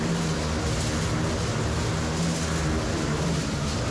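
Motorcycle engines running at high revs inside a steel-mesh Globe of Death stunt cage, a loud, steady engine drone.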